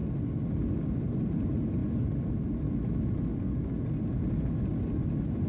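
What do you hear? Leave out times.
Steady low rumble inside the cabin of a Boeing 737-800 taxiing on the ground, its CFM56-7B engines running at low thrust.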